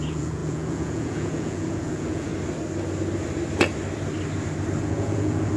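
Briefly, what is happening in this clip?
A motor engine humming steadily.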